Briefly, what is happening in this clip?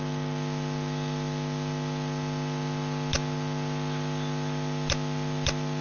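Steady electrical mains hum picked up in the recording, with three short sharp clicks from the computer's input as values are entered.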